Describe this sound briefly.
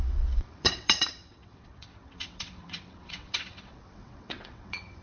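Scattered metal clinks and knocks as the rear hub nut comes off and the hub is tapped loose and pulled off the stub axle of a drum-brake rear axle.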